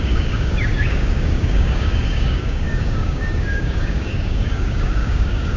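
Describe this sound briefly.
Wild birds calling in the bush: scattered chirps, short whistled notes and a few quick downward-sweeping calls.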